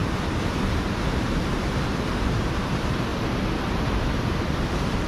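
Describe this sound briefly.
Whitewater of a river cascading through a rocky gorge, a steady unbroken rush of water.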